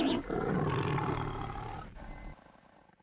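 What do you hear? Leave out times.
Birds singing in rapid, repeated trilling chirps.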